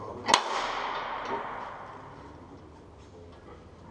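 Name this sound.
llamador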